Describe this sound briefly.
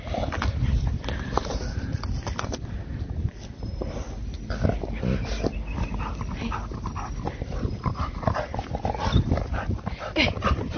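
A dog sniffing and snuffling close to the microphone as it noses through grass, with scattered knocks and rustles.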